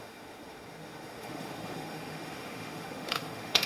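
Small plastic clicks near the end as the snap-fit casing of a wireless doorbell unit is pried open by hand, over a steady room hum.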